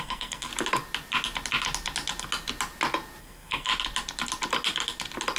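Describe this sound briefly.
Typing on an Octagon V3 mechanical keyboard with an aluminium plate, GMK keycaps and Everglide Amber Orange 58 g linear switches lubed with Krytox 105.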